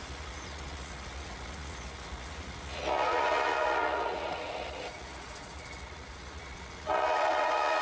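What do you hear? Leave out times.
Horn of an approaching CSX ES44DC diesel freight locomotive.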